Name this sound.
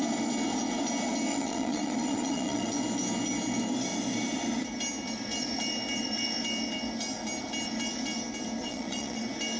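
train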